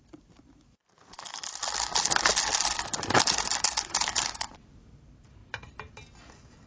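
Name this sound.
spatula stirring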